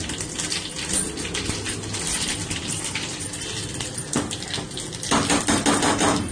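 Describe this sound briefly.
Mustard seeds, split urad dal and cumin crackling and popping in hot oil in a small kadai for a tempering.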